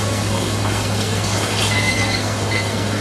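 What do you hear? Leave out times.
Thick eel sauce dripping and pouring from a small metal dipper onto a bowl of rice.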